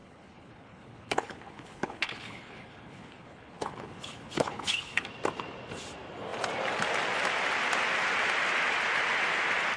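Tennis ball struck back and forth with rackets on a hard court: a series of sharp hits and bounces. About six seconds in, crowd applause sets in, and it is cut off abruptly at the end.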